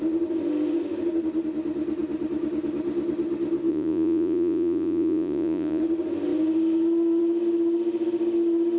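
Honda CB600F Hornet's inline-four engine running through an Akrapovic GP titanium slip-on exhaust, held at steady revs. The pitch lifts slightly about half a second in and again near the end.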